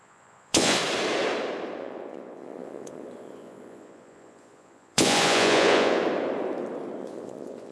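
Two 5.56 rifle shots striking a half-inch steel plate, about four and a half seconds apart. Each is a sharp crack with a long echo fading away over a few seconds.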